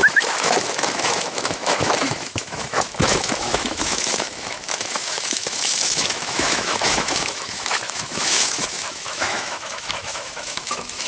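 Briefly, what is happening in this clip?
Dry brush, twigs and leaf litter rustling and crackling underfoot as someone pushes through scrubby undergrowth.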